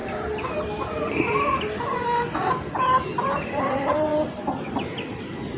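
Chickens clucking: many short calls overlapping, busiest in the middle.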